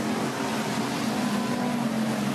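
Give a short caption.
Dirt-track race cars running under racing speed around the oval, several engine notes overlapping and rising and falling as the cars pass.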